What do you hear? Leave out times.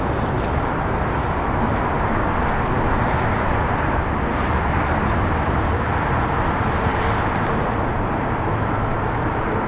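Jet engines of a taxiing Airbus A320neo airliner at low thrust, heard as a steady rushing noise with small swells.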